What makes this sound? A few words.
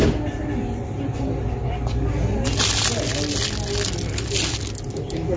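plastic packaging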